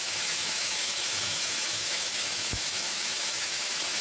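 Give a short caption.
Marinated chicken breast strips sizzling steadily in hot oil in a nonstick frying pan.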